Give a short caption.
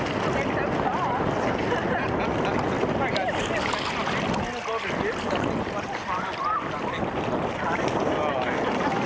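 Wind buffeting the microphone over shallow sea water sloshing and lapping, a steady loud rushing, with voices now and then in the background.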